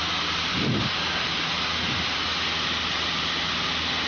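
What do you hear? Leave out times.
A steady hiss in a Cessna 152's cockpit headset audio during cruise.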